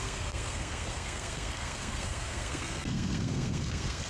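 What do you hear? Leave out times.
Heavy rain hissing steadily, mixed with the rolling noise of a bike on a wet gravel track.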